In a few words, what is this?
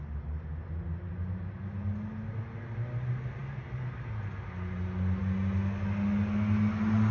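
car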